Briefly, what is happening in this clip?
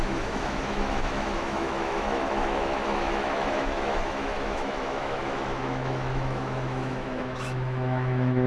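Boeing C-17A Globemaster III's four Pratt & Whitney F117 turbofan engines running loud and close, a steady jet noise.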